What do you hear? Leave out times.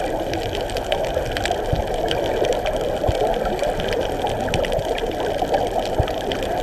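Underwater ambience picked up by a submerged camera: a steady, muffled rush of water with scattered faint clicks.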